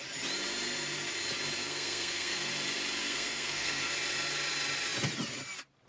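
Power drill running at a steady speed for about five seconds with an even whine, then released, its pitch falling as it spins down and stops.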